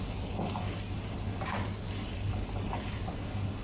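Wooden spatula stirring fried pieces around a frying pan: a handful of short scrapes and knocks, one every half second to a second, over a steady low hum.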